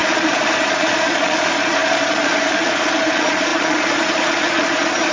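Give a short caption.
Small bench metal lathe running under power feed while a carbide insert takes a fine-feed turning cut on steel: a steady mechanical whine from the headstock and feed gearing, with an even hum that does not change.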